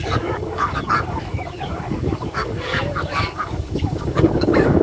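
Mixed flock of domestic ducks and chickens calling all at once, with many short calls overlapping.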